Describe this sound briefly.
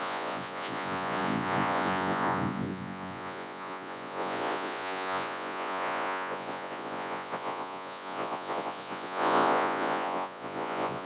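Skis sliding and scraping over hard-packed piste snow: a steady rushing hiss full of crackly scrapes, swelling louder at the turns.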